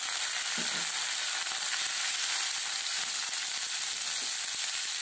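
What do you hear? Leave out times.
Chopped winged beans sizzling in hot oil as they are tipped into a nonstick kadai and stirred with a metal spoon, with small clicks of the spoon against the pan.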